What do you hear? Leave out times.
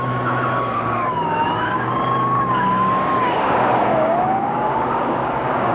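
Police car siren wailing, its pitch wavering up and down, with a car engine running underneath.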